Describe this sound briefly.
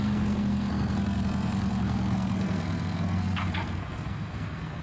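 De Havilland Canada DHC-2 Beaver's radial engine droning steadily as the aircraft passes low over the runway.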